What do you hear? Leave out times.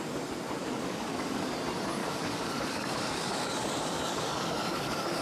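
A miniature passenger train hauled by a 2-4-2 steam locomotive running past, its carriages rolling by close.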